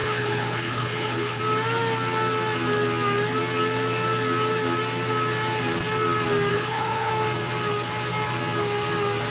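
Air-powered dual-action sander running steadily with a scuff pad, its whine wavering slightly in pitch as the pad is worked over a glossy motorcycle fairing, with a steady hiss underneath. It is scuffing the gloss so that primer will stick.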